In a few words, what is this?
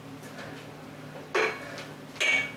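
exercise machine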